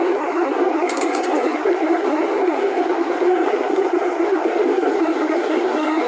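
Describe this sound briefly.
JCB tracked excavator's diesel engine running steadily while it crawls along a steel flatbed lorry bed, with a few sharp metal clanks.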